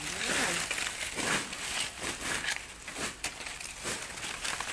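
Dry fallen leaves rustling in short, irregular crinkles as hands push through the leaf litter of a forest floor, searching for mushrooms.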